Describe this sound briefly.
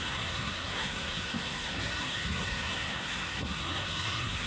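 Class 24 diesel's Sulzer six-cylinder engine idling steadily close by.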